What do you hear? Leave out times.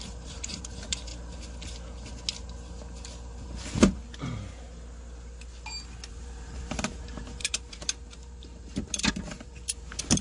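Metal tools clinking and tapping while a spark plug thread-repair insert is worked into an aluminum cylinder head.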